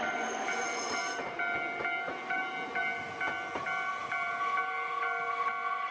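Nankai 2300 series electric train running past and drawing away, with a bell ringing about twice a second over it until near the end.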